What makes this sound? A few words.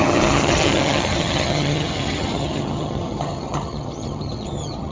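vehicle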